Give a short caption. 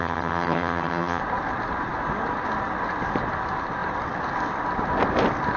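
Steady city traffic and road noise as heard from a moving bicycle.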